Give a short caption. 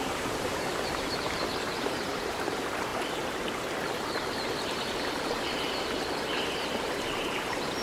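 A steady rushing hiss like running water.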